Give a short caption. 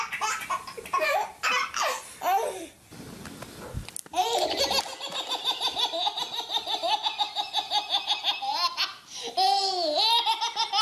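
A baby laughing hard in rhythmic belly-laugh bursts.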